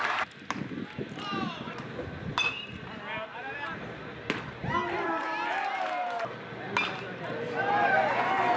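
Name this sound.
crowd voices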